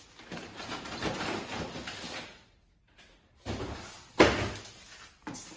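Plastic wrap and cardboard packaging rustling as a wrapped electric bike is worked loose in its shipping box, then, after a brief pause, three heavy thuds as the bike knocks against the box, the second the loudest.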